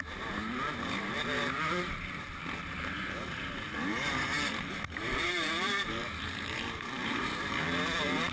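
KTM SX125 two-stroke single-cylinder engine revving up and down repeatedly while racing through dirt bends, with a few sharp knocks.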